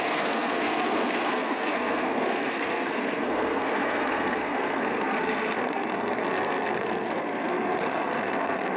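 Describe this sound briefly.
Four Blue Angels F/A-18 Hornet jets flying over in formation.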